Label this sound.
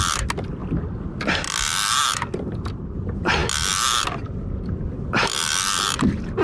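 fishing reel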